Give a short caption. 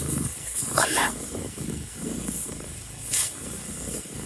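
Domestic cat purring softly and steadily while being petted.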